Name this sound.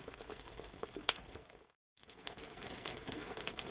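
raindrops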